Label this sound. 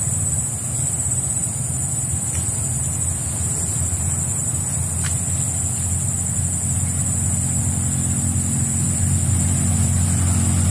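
motor vehicle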